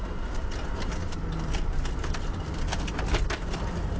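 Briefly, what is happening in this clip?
Volvo 244 rally car's engine running hard at speed, heard from inside the cabin.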